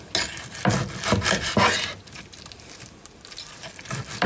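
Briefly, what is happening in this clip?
Steak knife slicing through grilled hanger steak and knocking on a wooden cutting board, with a fork clicking against it.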